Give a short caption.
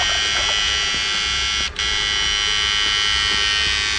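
Battery-powered backpack electrofishing unit giving off a steady, many-toned electrical buzz while its rods are in the water. The buzz cuts out briefly again and again as the current is switched off and on.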